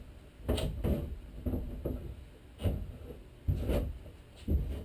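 Irregular knocks and thumps on the wooden teardrop trailer cabin, about half a dozen over a few seconds, each with a dull low thud.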